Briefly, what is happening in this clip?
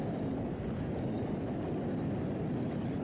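Wind rushing over a helmet-mounted camera's microphone during a parachute descent under an open canopy: a steady, loud rumble that does not let up.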